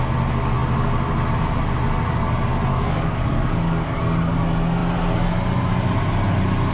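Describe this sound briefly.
John Deere 6930 tractor's six-cylinder diesel engine running steadily.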